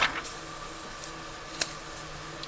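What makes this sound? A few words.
paper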